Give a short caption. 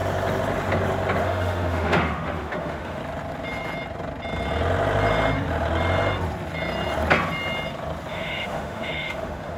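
Maximal FD30T forklift's diesel engine running as it drives over gravel.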